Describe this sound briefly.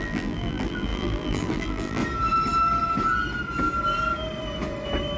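R142-series New York City subway train pulling into an elevated station over a steady low rumble.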